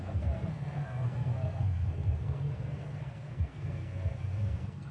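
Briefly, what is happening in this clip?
Motorbike engines running and passing close by, mixed with people's voices chattering indistinctly. The background changes abruptly a few times.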